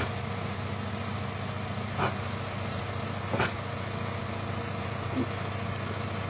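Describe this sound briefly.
Room tone: a low, steady hum with a few faint, brief clicks or taps scattered through it.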